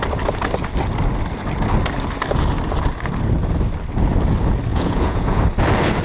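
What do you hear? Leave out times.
Wind buffeting the microphone of a mountain bike rider's point-of-view camera during a fast descent, over mountain bike tyres rolling on loose dirt and gravel and frequent rattling clicks from the bike.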